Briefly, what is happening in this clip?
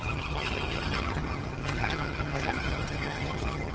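A small hooked chub splashing at the water's surface as it is reeled in on a spinning rod, over a steady low rumble.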